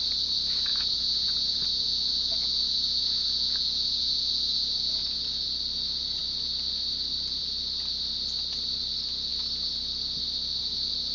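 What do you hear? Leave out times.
Steady, high-pitched chorus of night insects such as crickets, trilling without a break.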